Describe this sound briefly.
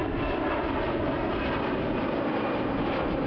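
Twin jet engines of an Airbus A320-family airliner at takeoff power during the climb-out, a steady loud roar. Its tone sweeps slowly down and back up as the plane passes.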